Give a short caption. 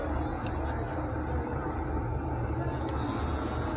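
Plastic parts of a cordless hair trimmer being handled and fitted back together.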